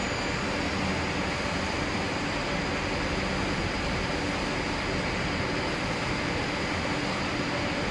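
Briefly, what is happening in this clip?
Steady machinery noise of a sintered-slab production line, with motor-driven roller conveyors carrying large ceramic slabs. It is an even, unbroken noise with a faint low hum underneath.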